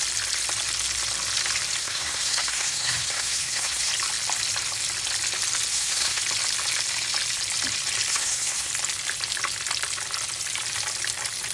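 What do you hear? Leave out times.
Chicken wings frying in hot oil in a frying pan: a steady sizzle full of small popping crackles.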